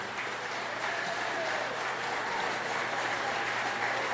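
Audience applauding, growing louder about a second in and then holding steady.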